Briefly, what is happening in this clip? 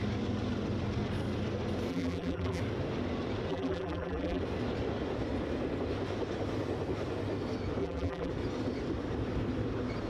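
A GE ES44AC-H diesel locomotive's V12 engine running as it passes.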